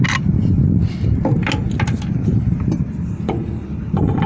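A handful of sharp metallic clicks and knocks as parts of a Yamaha outboard's water pump are handled, the impeller being worked on the driveshaft, over a steady low background rumble.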